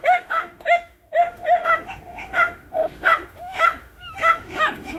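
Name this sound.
dog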